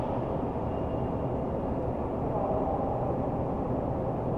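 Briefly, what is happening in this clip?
Badminton doubles in play.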